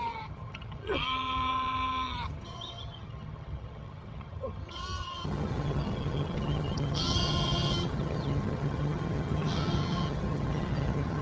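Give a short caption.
A flock of sheep and goats bleating: about six separate bleats.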